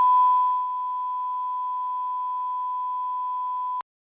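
A steady single-pitch test tone, the 1 kHz line-up beep of a film-style leader. It holds one unchanging pitch and cuts off suddenly about four seconds in.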